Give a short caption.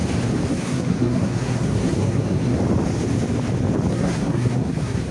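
Rigid inflatable boat under way: a steady engine hum beneath heavy wind buffeting the microphone and water rushing and splashing along the hull.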